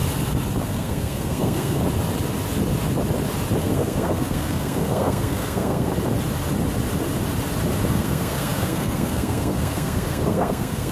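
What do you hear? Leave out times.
Steady low wind rumble on the microphone of a moving pontoon boat, mixed with the boat running over the lake water.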